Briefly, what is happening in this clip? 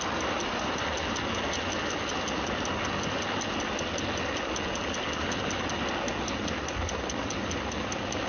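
Garden-railway model train running, heard from on board: a steady rolling rumble with fast, even clicking of the wheels over the rail joints and a faint steady whine.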